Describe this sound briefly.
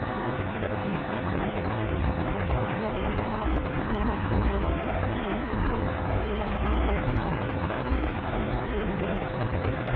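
Steady loud hiss with a low hum underneath, unchanging throughout: the static of an analog 1.2 GHz FPV video link's audio channel as recorded in the goggles.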